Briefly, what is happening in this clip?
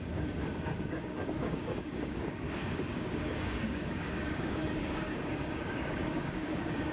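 Freight cars (gondolas, tank cars and a covered hopper) rolling past at close range.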